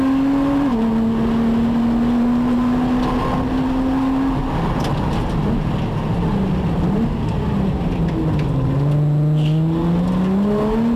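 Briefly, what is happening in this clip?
Nissan GT-R R35's twin-turbo V6 engine heard from inside the cockpit at racing pace.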